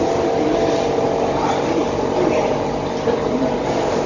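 Steady mechanical drone of a running motor, holding one even pitch, with voices faint behind it.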